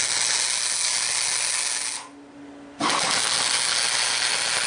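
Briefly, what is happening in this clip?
A drill press runs with a stepped drill bit cutting through steel plate: a steady motor hum under the grinding of the cut, with a few short breaks, before the motor winds down. After a short quiet, an electric arc welder crackles and hisses in two runs with a brief stop between them.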